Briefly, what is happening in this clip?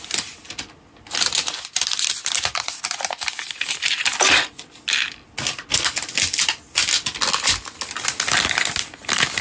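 Thin clear plastic bags crinkling and rustling as hands handle and open bags of small toy pieces.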